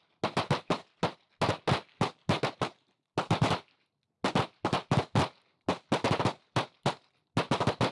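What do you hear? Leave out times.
Several shooters on a firing line fire semi-automatic pistols at once.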